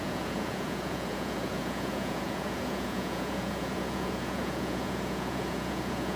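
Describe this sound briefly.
Diesel engine of a JCB 3DX Super backhoe loader running steadily under load while its backhoe arm digs a trench.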